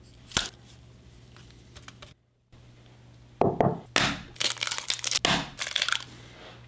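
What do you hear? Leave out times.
Close-up food-preparation sounds in clusters: crunching, clattering and knocks as ingredients are handled, poured and dropped into a glass bowl, with a steady low hum underneath.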